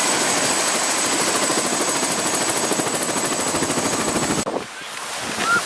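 Helicopter's turbine and spinning rotor running on the pad, a dense steady noise with a fast chop. About four and a half seconds in it cuts off abruptly to a quieter stretch of boots crunching and scraping through snow beside a sled, with one short high squeak.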